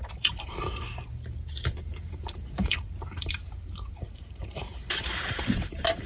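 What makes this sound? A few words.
chewing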